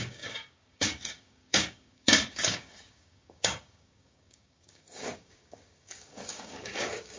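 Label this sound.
shovel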